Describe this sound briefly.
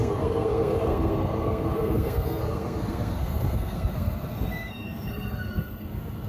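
JR East E233-0 series electric commuter train standing at the platform with a steady electric hum.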